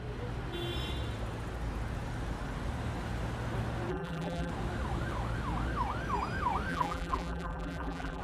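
City street traffic, a steady rumble. From about four and a half seconds in, an emergency vehicle's siren yelps up and down about two and a half times a second.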